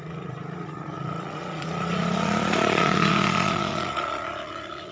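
A motor vehicle's engine running close by, swelling to its loudest about three seconds in and then fading, as if passing.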